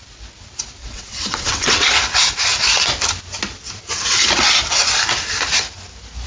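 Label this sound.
paper pages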